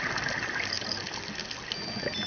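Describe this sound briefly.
Underwater ambience picked up by the camera: a steady watery hiss with bubbling swells from divers breathing through scuba regulators, and scattered clicks.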